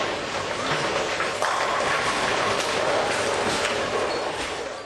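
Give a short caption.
Ten-pin bowling hall din: balls rolling and pins clattering across the lanes, with many short knocks, under indistinct chatter of the players.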